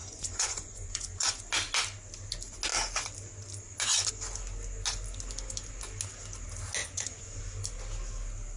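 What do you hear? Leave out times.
Metal spoon clicking and scraping against the inside of a small aluminium bowl in scattered, irregular taps while pressing a crumbly chhena (cottage cheese) mixture level.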